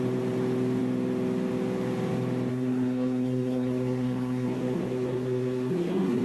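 Light aircraft's piston engine and propeller droning steadily at constant power during the climb-out, heard from inside the cabin as an even, unchanging hum.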